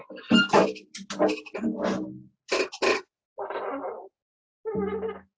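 Knocks, bumps and rubbing as a hand drum and its wooden beater are picked up and handled close to the microphone, in a run of irregular short noises.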